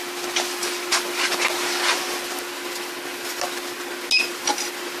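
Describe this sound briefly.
Small clicks and light knocks of hands working the cable and switch of a 12 V-to-220 V inverter.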